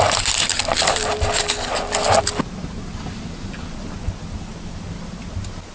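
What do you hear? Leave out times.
Dry, papery garlic skins crackling and tearing as a garlic bulb is peeled by hand.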